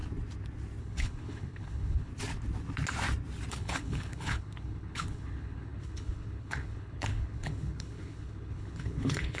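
Hands squishing, pressing and stretching a soft, creamy slime, making irregular small sticky clicks and crackles. The sound cuts out completely for a moment near the end.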